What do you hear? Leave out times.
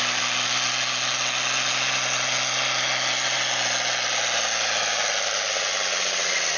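A John Deere tractor's diesel engine runs at full throttle under heavy load while pulling a weight sled, with a steady high turbo whistle.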